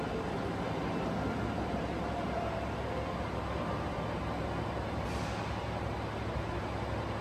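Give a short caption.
521-series electric train moving along the platform, with steady wheel rumble and faint motor tones.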